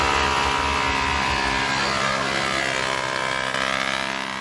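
A motor vehicle engine running at a steady pitch, slowly growing fainter toward the end.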